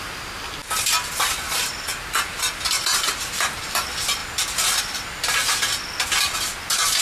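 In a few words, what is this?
metal tool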